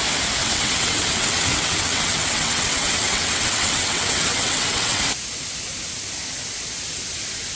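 Waterfall water rushing in a steady loud hiss; about five seconds in it cuts off suddenly to a quieter, thinner rush.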